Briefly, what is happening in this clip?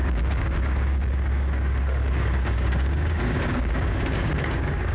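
Mining haul truck's diesel engine running under way, a loud steady low drone heard from inside the cab.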